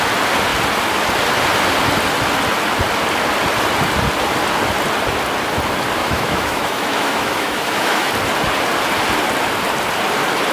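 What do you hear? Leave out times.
Storm wind and heavy rain, a steady rushing noise.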